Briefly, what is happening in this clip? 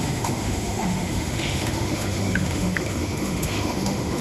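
Water trickling steadily, with faint scattered ticks.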